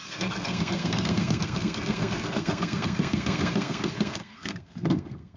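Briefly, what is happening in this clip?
Cordless drill boring a hole through plywood. The drill spins up briefly.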